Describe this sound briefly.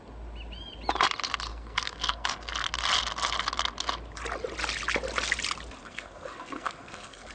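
Water splashing and trickling in a shallow river, coming in two busy stretches of rapid small splashes and clicks, with a faint steady stream between them.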